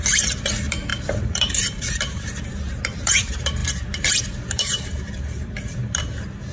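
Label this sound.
ladle stirring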